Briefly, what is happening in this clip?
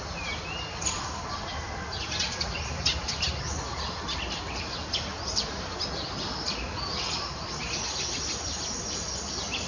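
Small birds chirping and calling, with two stretches of rapid high trills, over a steady low background rumble.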